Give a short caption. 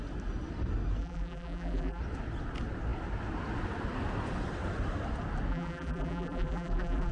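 Outdoor city street ambience.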